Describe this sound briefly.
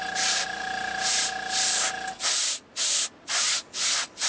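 Copic airbrush system spraying: short bursts of air hiss in quick, uneven succession as colour is blown onto the card.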